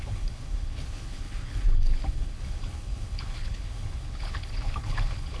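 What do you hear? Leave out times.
Small waves lapping and slapping against a fishing kayak's hull over a steady low rumble of moving water, with scattered knocks and thumps against the hull.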